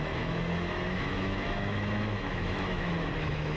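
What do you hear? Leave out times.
Race car engine at full throttle, with other race cars running close behind; the engine note drops and climbs again several times as the driver lifts off and gets back on the throttle through the turns. A steady high whine runs over the engine.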